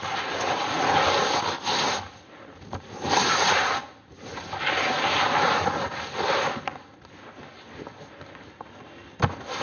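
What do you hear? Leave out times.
Hand crushing dried lumps of cement into a tub of cement powder.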